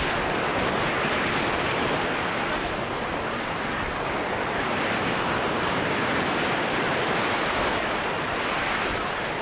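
Small Mediterranean waves breaking and washing up on a sandy beach, the surf swelling and easing twice, with some wind on the microphone.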